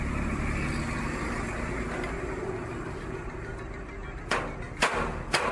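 A steady background rumble, then three sharp metallic hammer blows about half a second apart, a hammer striking a steel rod held against a padlock to break it open.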